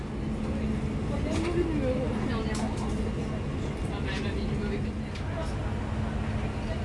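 Steady low rumble of an Airbus A330-300 airliner cabin's ambience, with faint background voices and a few light clicks.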